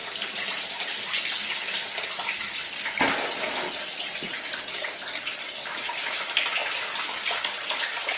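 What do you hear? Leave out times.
A few clicks and knocks of hand-tool work on the Jeep's front frame rail.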